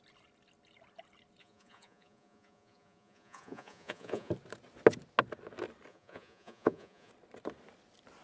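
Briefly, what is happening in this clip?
Clicks, knocks and crinkles of a plastic water bottle being handled and capped.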